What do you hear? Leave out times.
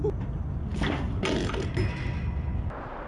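A BMX bike and rider crashing on concrete: a series of sharp metal clatters and impacts.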